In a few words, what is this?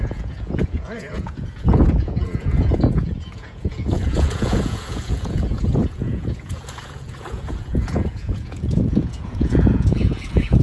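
sea turtle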